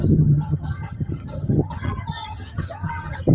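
People talking, with high-pitched children's voices calling out in the second half.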